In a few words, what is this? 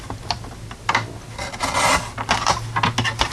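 paper trimmer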